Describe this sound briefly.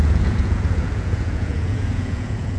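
Passing road-vehicle engines, a steady low rumble.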